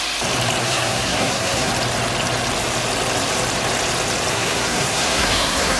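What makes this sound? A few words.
frying bacon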